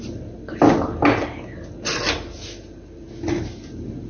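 Four short, soft knocks and clicks spread over a few seconds, from kitchen things being handled and set down.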